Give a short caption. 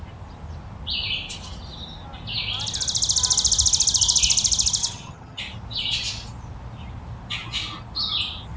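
Small songbirds at a seed feeder chirping with short, scattered high calls.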